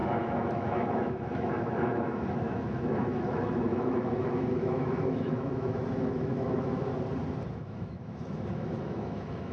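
Steady engine drone for about eight seconds, then easing off and fading.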